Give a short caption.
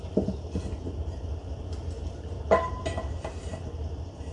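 A glass jar and a metal canister being handled and set down on a wooden counter.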